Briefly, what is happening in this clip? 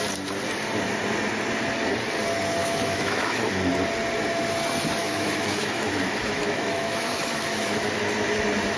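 Shark upright vacuum cleaner running steadily on carpet, its motor giving a constant whine. A few sharp clicks and crackles come through as it picks up loose granules from the carpet.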